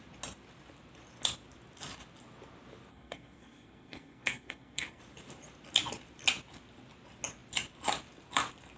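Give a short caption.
A person chewing close to the microphone.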